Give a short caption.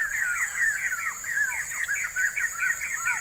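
Dense, continuous chirping of many small birds.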